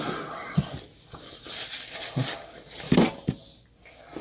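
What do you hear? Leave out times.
Close-up mouth sounds of a person eating frosted cake: soft chewing and heavy breaths.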